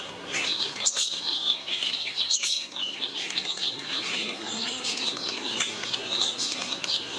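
European starling singing: a rapid, continuous jumble of chirps, whistles and clicks. From about three and a half seconds in, a faint low drone rises slowly in pitch beneath it.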